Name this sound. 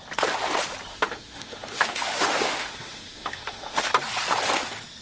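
water splash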